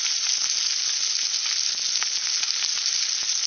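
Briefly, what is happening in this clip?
Salmon and mushrooms frying in butter in a cast-iron skillet on a camp stove: a steady, loud sizzle with scattered small pops.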